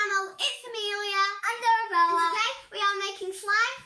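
A young girl singing, holding a few notes.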